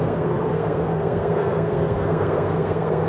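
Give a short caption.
Steady outdoor rumble of distant traffic and airport noise, with a constant low hum underneath that does not change.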